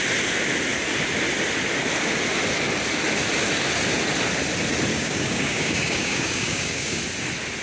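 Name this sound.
ocean waves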